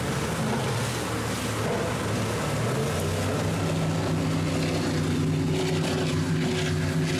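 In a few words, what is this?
powerboat engine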